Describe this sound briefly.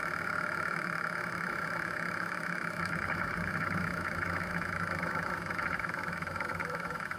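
Steady riding noise of a bicycle on a paved cycle path: tyres rolling and wind on the microphone, with a steady hum.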